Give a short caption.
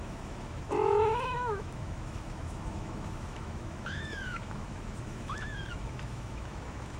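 Persian cat and four-week-old kittens.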